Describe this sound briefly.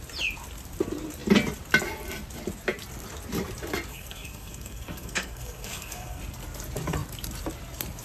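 Wood fire crackling, with small birds chirping now and then.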